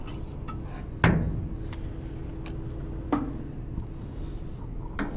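Handling noise from a reach-grabber tool poking through wooden boards and trash in a dumpster: a sharp knock about a second in, another about three seconds in, small ticks between, and a rustle near the end.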